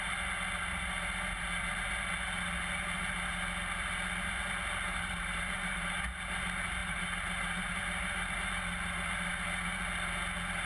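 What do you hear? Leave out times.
Front-engined dragster's turbocharged Nissan RB30 straight-six running steadily at low revs as the car rolls slowly after its run.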